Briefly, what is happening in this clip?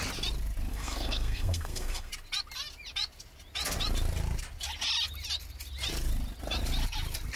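Male zebra finch singing: a string of short chirps and wavering, warbled notes, with other small aviary birds chirping around it.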